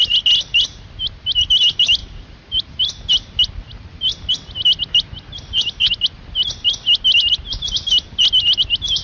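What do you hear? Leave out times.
Rain quail calling: rapid, high, sharp notes repeated over and over in bursts, with short pauses between the bursts.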